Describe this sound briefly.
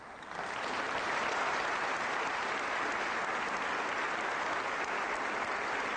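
Audience applauding.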